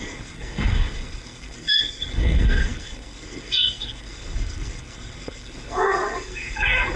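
A domestic cat meowing twice near the end, two short calls in quick succession, with a few brief high chirps earlier on. Low bumps about one and two and a half seconds in are louder than the calls.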